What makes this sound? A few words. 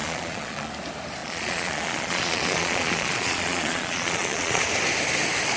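rushing noise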